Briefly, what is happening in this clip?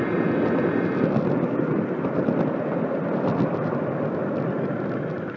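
HO scale model diesel locomotive's sound: a horn blowing long, long, short, long over a steady engine rumble.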